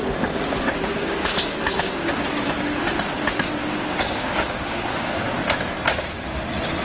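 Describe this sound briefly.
Two-car Tatra tram passing close.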